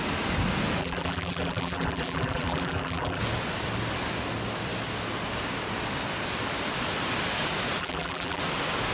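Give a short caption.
Ocean surf.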